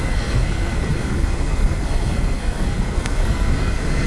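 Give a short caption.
Wind rumble on an action camera's microphone while riding a Honda CB150R motorcycle in traffic, with engine noise underneath.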